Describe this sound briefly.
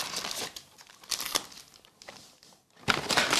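Crinkling, rustling handling of a cardboard hobby box and the foil-wrapped trading card packs inside it as the box is opened and the packs are pulled out. It comes in several irregular bursts.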